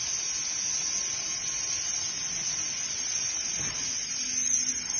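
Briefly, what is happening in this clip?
Large-format computerised pattern sewing machine running as it stitches leather, giving a steady high-pitched whine that shifts in level a few times along the way.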